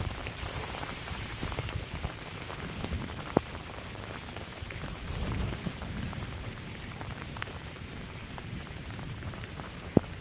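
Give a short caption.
Steady rain falling, with scattered sharp taps of individual drops striking close by.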